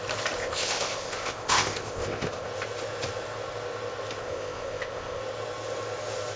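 Steady machine-like background hum, with a few brief rustles of handling and one sharp knock about one and a half seconds in.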